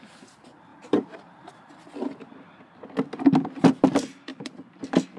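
A run of short knocks and clatter from the plastic lawnmower body being handled, sparse at first and coming thick and fast in the second half. The motor is not running.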